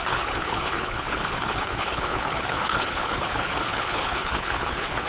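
Heavy rain pouring down, a steady hiss with no change in level, with a single small click about two and a half seconds in.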